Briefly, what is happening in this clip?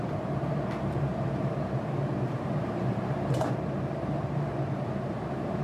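Steady mechanical hum of kitchen ventilation, with a few light clicks and knocks.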